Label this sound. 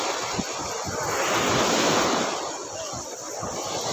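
lake waves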